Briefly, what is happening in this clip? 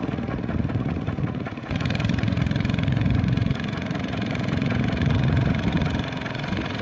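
Single-cylinder diesel engines of two-wheel walking tractors (power tillers) running under heavy load as they pull loaded trailers through deep mud.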